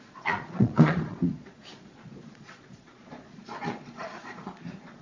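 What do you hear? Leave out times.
An 80-pound dog and a 15-pound puppy play-wrestling.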